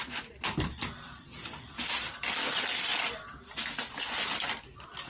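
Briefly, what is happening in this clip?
Paper crinkling and rustling in hands as a purchase is wrapped, in irregular handfuls.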